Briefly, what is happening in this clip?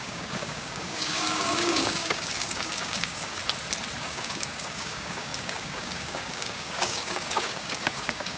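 Ash gourd leaf pakoras deep-frying in hot oil in a pan.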